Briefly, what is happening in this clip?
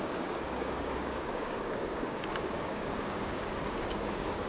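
Steady rush of a fast mountain river flowing over rocks.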